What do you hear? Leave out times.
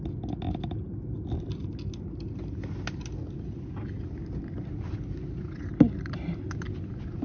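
A cat chewing and crunching dry kibble from a dish.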